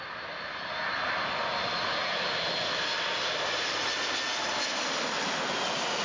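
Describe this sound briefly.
Boeing 747-400's four turbofan engines at approach power as the jet passes low overhead on final.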